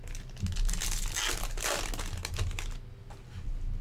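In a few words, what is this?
card pack wrapper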